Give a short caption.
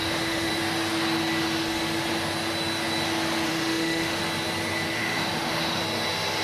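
Freshly refurbished Kerstar Max CD commercial vacuum cleaner running with a steady motor whine and rush of suction while its floor tool is pushed over a rug.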